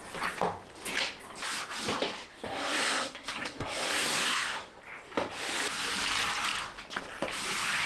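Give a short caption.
A stiff-bristled floor brush scrubbing soapy, wet tiles.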